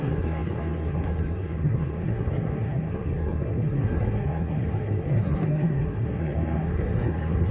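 Steady low cabin rumble of a Chevrolet Spin 1.2 LT cruising at highway speed, engine and tyre noise blended together. A single sharp click comes near the end.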